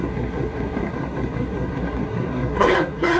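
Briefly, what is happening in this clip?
International 9900 dump truck's diesel engine idling with a steady, rapid chug.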